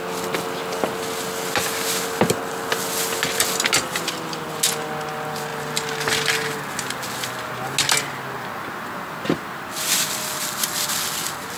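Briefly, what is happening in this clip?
Gear being handled and loaded into an inflatable boat: scattered knocks and clinks.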